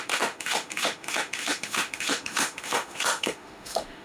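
A deck of tarot cards being shuffled in the hands, a quick even run of soft card slaps, about five a second, that stops shortly before the end.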